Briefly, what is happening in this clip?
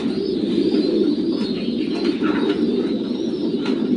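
Steady low cooing of pigeons, with faint scattered clicks and rustles.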